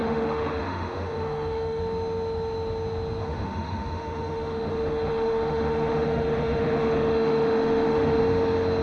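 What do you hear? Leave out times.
Blade 450 X electric RC helicopter in flight, its motor and rotor giving a steady whine that holds one pitch for most of the time.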